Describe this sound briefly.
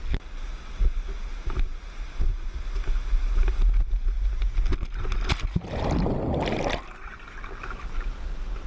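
Rushing whitewater and a small waterfall in a narrow rock gorge, heard close up with a deep rumble and scattered knocks.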